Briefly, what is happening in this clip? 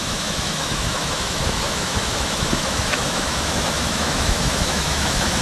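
Steady rushing of running water, with irregular low wind buffeting on the microphone.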